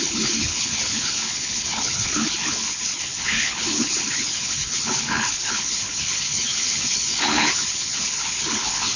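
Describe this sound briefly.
Steady hiss of a high-pressure water jet spraying a scooter during washing.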